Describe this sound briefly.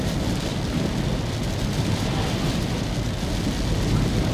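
Car driving on a rain-soaked road, heard inside the cabin: tyre and road rumble with rain on the car.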